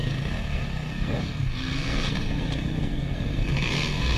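Dirt bike engines: a trail bike idling, with another trail bike's engine drawing closer and getting louder through the second half.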